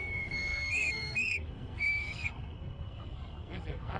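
Hand-held whistles blown in two blasts: a long, loud one of about a second and a half that warbles near its end, then a short one about two seconds in. Crowd chatter underneath.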